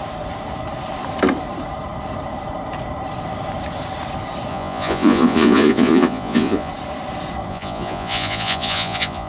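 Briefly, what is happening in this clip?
Firewood being split by batoning, a knife struck through the wood with a baton.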